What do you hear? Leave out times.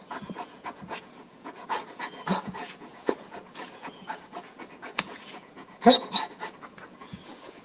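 Large dog panting in short, irregular breaths while it rolls about.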